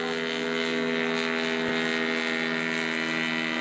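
Engine of a large radio-controlled Piper J-3 Cub model plane running in flight, a steady drone that holds one pitch.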